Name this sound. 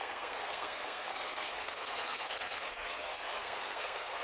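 bird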